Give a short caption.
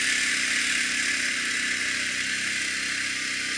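ATV engine running steadily at trail speed.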